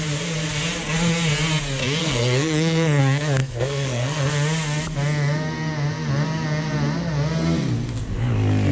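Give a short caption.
Enduro dirt bike engines revving hard under load on a steep hill climb.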